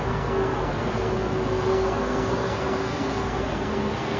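City street traffic: vehicles running along the road in a steady wash of noise, with a low engine hum that fades out near the end.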